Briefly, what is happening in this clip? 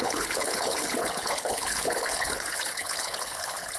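Rust-remover solution pouring out of the filler neck of a 1986 Honda TRX70's steel fuel tank and splashing into a plastic dishpan as the tank is drained after a rust-dissolving soak.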